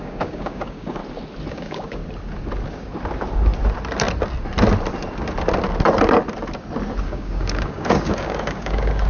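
Handling noise close to the microphone: scattered light clicks, taps and rustles, with a cluster of louder knocks about six and a half seconds in, over a low rumble that comes and goes.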